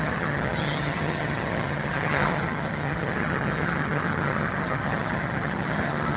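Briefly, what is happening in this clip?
Steady rush of road and wind noise from a car driving along a highway, with wind buffeting the microphone.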